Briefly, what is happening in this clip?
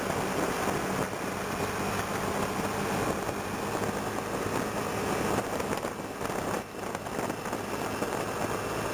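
Motor scooter riding along a road.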